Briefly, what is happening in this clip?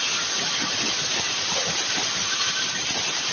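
Sawmill band saw cutting a wooden plank lengthwise in repeated passes.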